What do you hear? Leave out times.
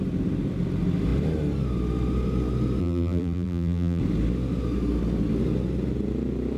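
The inline-four engine of a Kawasaki ZX6R-636 running at low revs while rolling along.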